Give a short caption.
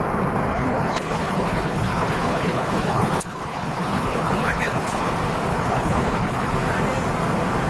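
Steady road and engine noise heard inside a car cruising at motorway speed.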